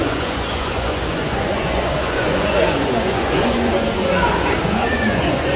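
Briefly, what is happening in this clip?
Indistinct voices talking over a steady rushing background noise.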